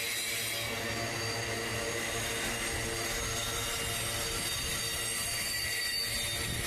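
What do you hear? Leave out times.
MRS freight train's wagons rolling past, steel wheels squealing on the rails in several steady high tones over the continuous rumble of the cars.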